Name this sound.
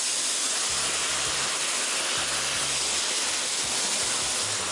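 sizzler plate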